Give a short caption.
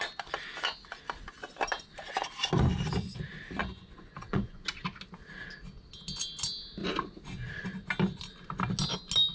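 Bare metal chainsaw cylinder and crankcase half being handled and fitted together on a workbench: a run of small clicks, clinks and knocks, with a few heavier knocks as the parts are set down.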